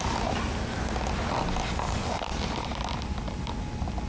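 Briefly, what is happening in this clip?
Scattered rustling and small sharp clicks from someone moving about with a handheld camera in a small, quiet room.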